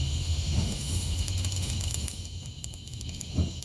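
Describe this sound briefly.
Football jersey burning in a fire.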